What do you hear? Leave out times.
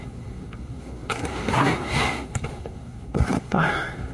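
Handling noise: short rustles and scrapes as the hands and camera move over the open chassis.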